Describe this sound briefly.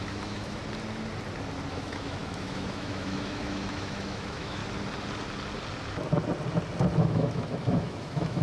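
Heavy rain pouring steadily.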